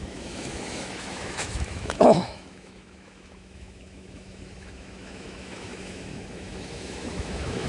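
Sea waves on the shore and wind on the microphone, with a faint steady low hum throughout. One short, loud falling swish comes near two and a half seconds in, then the wind noise drops.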